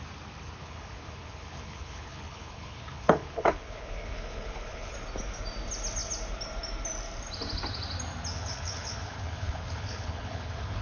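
Small birds chirping in short quick runs over a low steady rumble that grows louder near the end, with two sharp knocks about three seconds in.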